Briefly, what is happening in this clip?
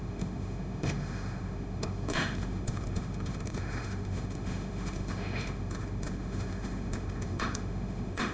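Small metal clicks and clinks of M3 screws, standoffs and a nut driver against an aluminium C-channel as a chain-tensioner standoff is seated and tightened. About seven sharp ticks are scattered through.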